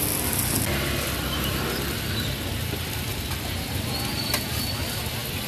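Busy street-food market ambience: a steady low rumble, with faint voices in the background.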